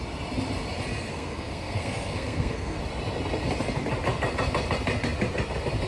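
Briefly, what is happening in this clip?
Container freight train rolling past close by.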